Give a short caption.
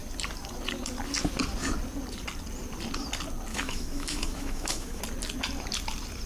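Two people chewing mouthfuls of roti with palak paneer, with many short wet mouth clicks and smacks.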